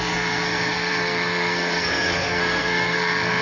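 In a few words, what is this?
hair clippers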